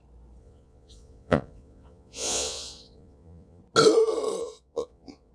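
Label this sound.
burp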